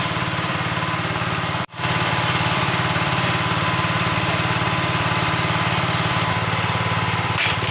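A single sharp snap near the end as a rubber-band speargun is fired at fish in the water, over a steady engine-like drone that briefly drops out about one and a half seconds in.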